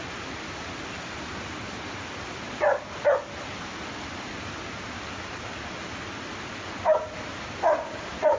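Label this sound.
dog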